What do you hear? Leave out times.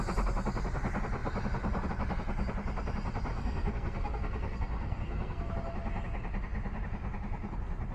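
Vintage steam train of the Furka mountain railway running past, its carriage wheels clicking rapidly over the rails above a steady rumble.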